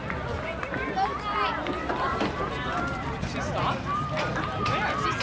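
Overlapping voices of spectators around the track, talking and calling out, with no single clear speaker.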